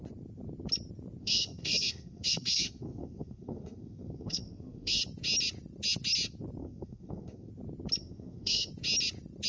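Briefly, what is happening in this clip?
Black francolin calling.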